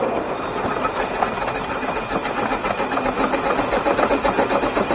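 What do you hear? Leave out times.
Narrow-gauge (12¼-inch gauge) steam locomotive running with a train of coaches, with sharp clicks and knocks from the wheels on the track as it crosses a bridge.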